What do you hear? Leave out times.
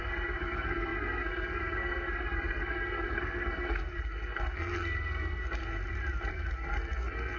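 Motorcycle engine running at a low, steady idle.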